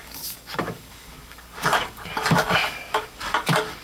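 PEX water line being worked onto a pipe fitting overhead: a few irregular knocks and clicks of plastic tubing against the fitting and joists, with some scraping.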